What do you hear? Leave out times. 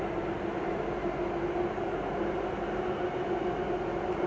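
Singapore MRT Circle Line train running through an underground tunnel, heard from inside the carriage: a steady running noise of wheels and motors with a constant hum under it.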